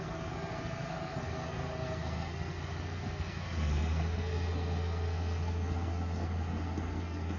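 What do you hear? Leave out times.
Heavy diesel engine of earthmoving machinery running steadily with a deep hum.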